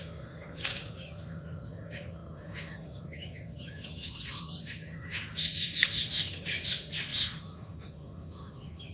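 Small birds chirping in a scatter of short calls, busiest in the middle, then a quick run of repeated notes near the end.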